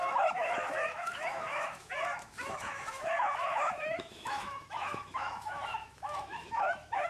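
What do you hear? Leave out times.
A pack of rabbit hounds baying as they run a rabbit, many voices overlapping in full cry.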